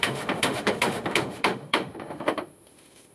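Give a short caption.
Hammer driving nails into wooden floorboards: runs of quick blows, with a couple of short pauses.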